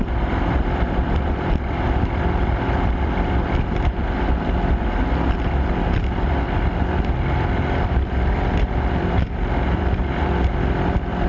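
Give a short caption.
Racing garvey's engine running hard at a steady pitch, with wind buffeting the microphone and the hull knocking against the chop.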